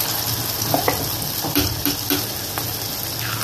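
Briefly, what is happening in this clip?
Moong and urad dal vadas deep-frying in hot oil in an iron kadhai: a steady sizzle with a few sharp ticks scattered through it.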